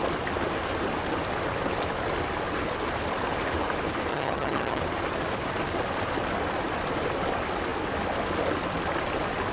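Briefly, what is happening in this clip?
Aquarium water flow, a steady even rush and trickle of running water with no change throughout.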